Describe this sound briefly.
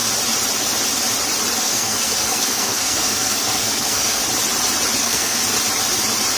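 Steady rushing of water flowing in a small irrigation ditch, an even continuous hiss with no breaks.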